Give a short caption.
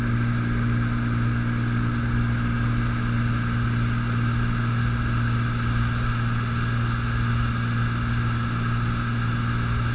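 Motorboat engine running steadily under way, with the rush of water and wake around the hull.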